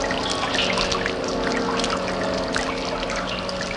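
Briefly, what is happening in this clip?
Water trickling and dripping, faint and steady.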